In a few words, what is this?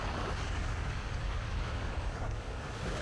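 sea waves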